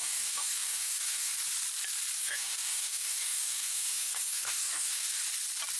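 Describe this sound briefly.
Butter sizzling in a skillet over a wood campfire.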